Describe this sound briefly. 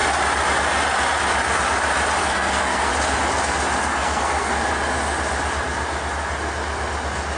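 Diesel multiple unit moving through a station.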